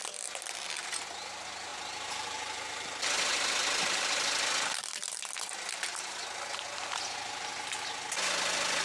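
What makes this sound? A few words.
plastic crushing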